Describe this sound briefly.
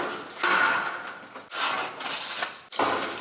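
Angle grinder cutting through old galvanized steel water pipe.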